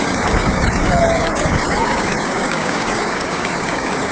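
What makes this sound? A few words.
floodwater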